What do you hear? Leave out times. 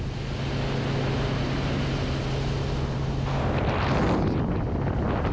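Twin Yamaha F200 outboard motors running at cruising speed, a steady low engine hum over water rushing past the hull and wind on the microphone.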